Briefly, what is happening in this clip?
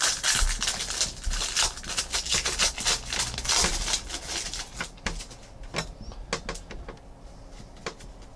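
Foil baseball-card pack wrappers crinkling and tearing open by hand, with the cards rubbing and flicking as they are handled.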